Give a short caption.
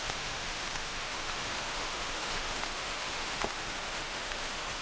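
Steady rain falling.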